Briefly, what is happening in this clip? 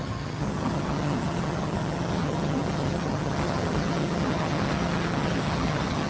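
Surf washing up the beach, with wind buffeting the microphone.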